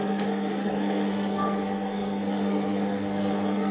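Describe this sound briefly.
Homemade electric pottery wheel running with a steady motor hum while about 12 lb of clay is being centered on it under hand pressure. Faint high-pitched squeaks come and go over the hum.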